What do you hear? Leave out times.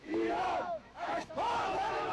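A crowd of protesters shouting slogans in unison, with fists raised. The chant comes phrase after phrase, with short breaks between the phrases.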